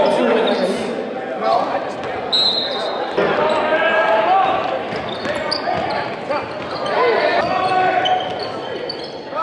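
Indoor basketball game sound: a ball bouncing on the hardwood court under the voices of players and spectators, echoing in the gym.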